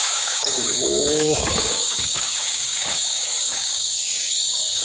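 Steady high-pitched drone of insects. A sharp click comes just over half a second in, and a short low voice-like sound about a second in.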